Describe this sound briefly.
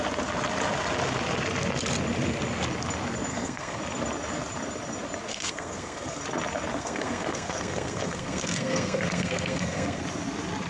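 Bicycles rolling past on a gravel road: tyres crunching over loose stones.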